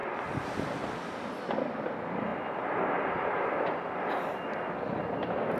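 Fireworks display going off: scattered bangs and crackles over a continuous dense wash of noise.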